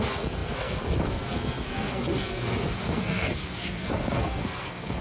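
ATR 42 twin-turboprop airliner on final approach with its landing gear down, its engines and propellers running in a steady noise as it passes close by.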